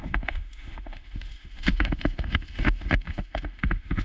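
Boots hurrying over a wooden plank walkway: a quick, irregular run of hollow knocks over a heavy low rumble from the jostled body-worn microphone.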